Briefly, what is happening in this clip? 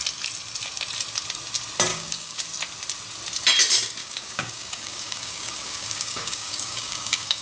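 Grated ginger sizzling steadily in hot olive oil in a steel kadai.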